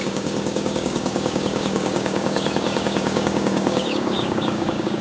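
A small engine running steadily with a fast even beat, its pitch dropping slightly about four seconds in. A few short high chirps sound over it.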